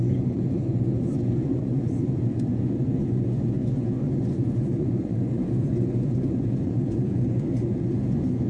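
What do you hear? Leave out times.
Steady cabin noise inside an Airbus A330-200 airliner on descent: the low drone of the engines and the rush of air past the fuselage, heard from a window seat.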